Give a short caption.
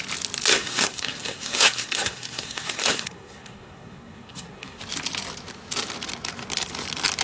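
Unboxing handling noise.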